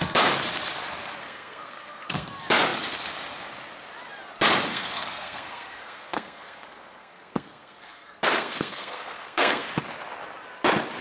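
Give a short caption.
Aerial fireworks shells bursting overhead with sharp bangs, each fading off in an echo.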